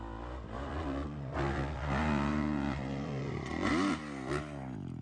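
Dirt bike engine revving. The pitch climbs about one and a half seconds in, holds high for about a second, then drops, with one quick sharp rise and fall near four seconds where it is loudest.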